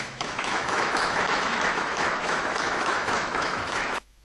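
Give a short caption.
The last notes of a concert harp ringing out and fading.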